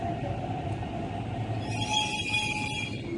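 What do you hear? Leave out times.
MTR East Rail Line nine-car electric train pulling into a station.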